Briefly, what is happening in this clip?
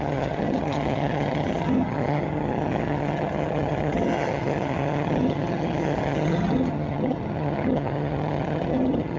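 Dirt bike engine heard close up from on the bike, revving up and dropping back again and again as it is ridden, its pitch climbing in repeated sweeps.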